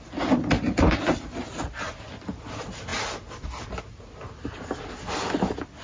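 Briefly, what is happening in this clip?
Cardboard gift box being handled and its lid opened.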